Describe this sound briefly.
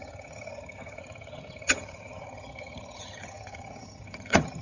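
Mechanical wash-timer dial of a Costway twin-tub portable washing machine being turned, with a few sharp clicks over a faint steady hum; the wash motor does not start.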